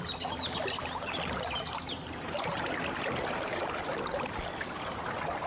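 Water trickling and running like a small stream, with birds chirping in short calls throughout.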